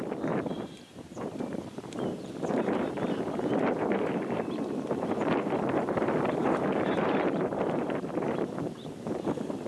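Wind buffeting the microphone, an uneven rushing noise that swells and dips throughout.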